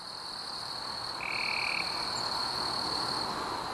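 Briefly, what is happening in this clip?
Nature ambience of frogs and insects calling: a steady high trill over a soft chorus.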